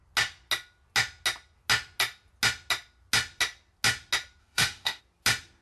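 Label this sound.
hammer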